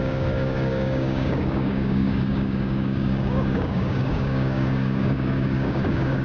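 Sea-Doo Spark personal watercraft running hard in sport mode: a steady engine note over the rush of water and spray, the note wavering briefly about one and a half seconds in.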